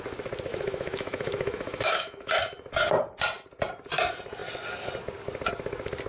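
A steady low hum runs under the window. Between about two and four seconds in it drops away, and a quick run of about six sharp clicks and knocks, like kitchenware on a counter, stands out as the loudest sound.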